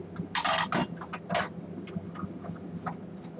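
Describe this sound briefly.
Hands working on a disassembled projector's plastic chassis and parts: irregular clicks, small knocks and scraping rubs.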